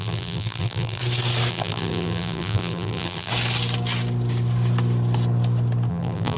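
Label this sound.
packaging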